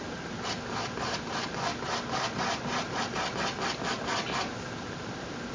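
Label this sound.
paintbrush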